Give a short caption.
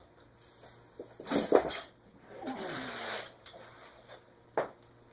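Barbell with bumper plates set down and dropped on a concrete floor: a few sharp thuds and clanks.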